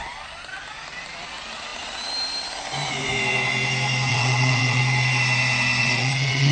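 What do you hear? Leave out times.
Worx WG441E cordless 20 V multibrush: a few handling clicks.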